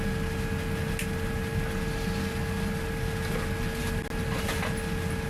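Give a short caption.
Steady airliner cabin noise: a low rumble of engines and rushing air with a steady hum through it, and a couple of faint clicks.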